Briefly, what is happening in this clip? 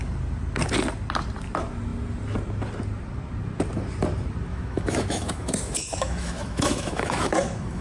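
Scattered clicks, taps and scrapes of a laptop.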